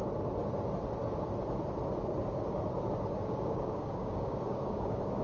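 Steady low outdoor background noise with no distinct events.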